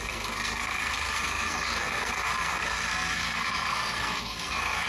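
Farm tractor's diesel engine running at a low, steady pace as the tractor drives slowly over rough ground, the sound easing off near the end.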